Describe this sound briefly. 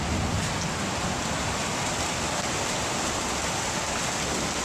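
Heavy rain falling steadily, a dense even hiss, with scattered sharper taps of drops landing close by.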